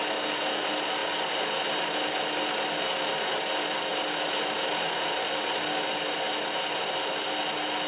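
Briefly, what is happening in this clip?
Metal lathe running steadily with a gear blank turning under a light finishing cut.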